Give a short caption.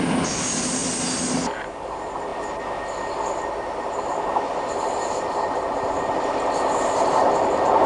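Electric express passenger trains passing at speed on overhead-wired main-line track.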